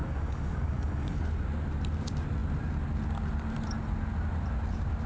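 Steady low outdoor rumble with a few faint clicks and no clear foreground event.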